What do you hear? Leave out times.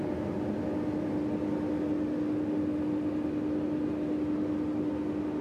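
Fortuner 100 kVA diesel generator running steadily inside its sound-proof canopy: a constant hum with one steady tone, without changes in speed.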